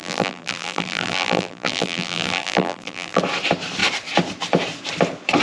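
Doughboy dough being mixed and kneaded by hand in a plastic bowl: soft, irregular thumps and rubbing, about two a second.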